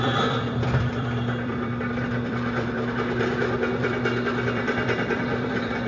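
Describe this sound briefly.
Floor-standing drill press running with a steady motor hum while its bit drills a hole about half an inch across through steel pipe.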